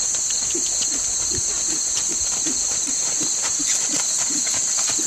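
A horse's hoofbeats on the sandy arena footing, a soft, even beat of about two and a half thuds a second. Over them is a steady, high insect drone, the loudest sound throughout.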